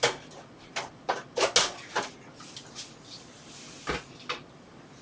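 MSI MAG Infinite S3 desktop computer case being handled and moved: a scattered series of short, sharp clicks and knocks, about ten in all, as its panels and parts bump.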